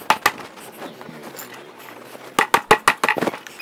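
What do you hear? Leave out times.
Hard moulded plastic table parts knocking and clacking together as the legs are fitted into the upturned tabletop.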